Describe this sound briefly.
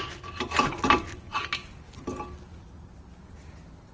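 Metal tools and car parts clinking and knocking in irregular bursts.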